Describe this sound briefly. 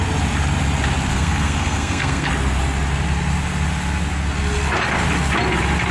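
CAT tracked excavator's diesel engine running steadily while its bucket scrapes and pushes loose gravel.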